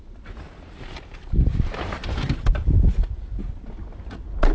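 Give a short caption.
Car doors and open boot being worked.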